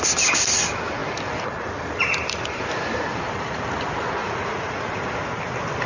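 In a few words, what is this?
rustling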